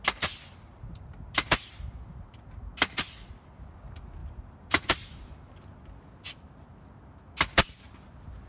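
Pneumatic nail gun fed by an air hose, firing nails into door-surround trim: six sharp shots, most of them in quick pairs, roughly every one and a half seconds.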